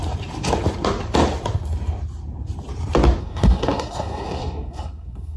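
Plastic DVD cases being handled and stacked: a scatter of light clicks and knocks, with two duller knocks about three seconds in.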